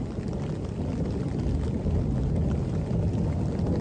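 Heavy rainstorm with a low, continuous rumble that swells louder about two seconds in and again near the end.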